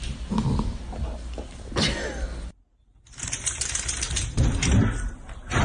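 Scuffling and clicking handling noise with one sharp click a little over one and a half seconds in. After a short break, bedding rustles with a few soft thumps.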